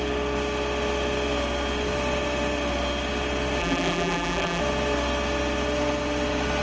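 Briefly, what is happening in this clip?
A John Deere 320 skid steer loader's diesel engine running steadily under load while it pushes snow, heard from inside the cab.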